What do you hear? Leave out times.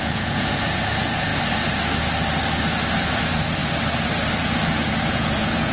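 Claas Lexion combine harvester at work cutting rapeseed.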